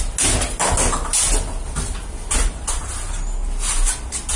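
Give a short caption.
Casio G-Shock 5600BB resin-cased watch being struck and knocked against hard surfaces: a dozen or so sharp knocks and clatters at uneven intervals.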